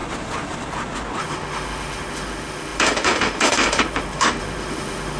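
Clatter of painting tools being handled: a quick run of sharp knocks and clicks about two and a half seconds in, lasting about a second and a half, with a few faint ticks before it.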